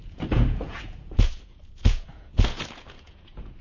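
A soft thump, then three loud bangs of something being struck hard, spaced about half a second to a second apart.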